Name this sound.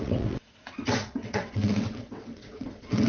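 sewing machine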